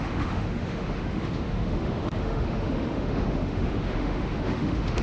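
Steady wind buffeting the microphone over the wash of sea waves, with a faint tick near the end.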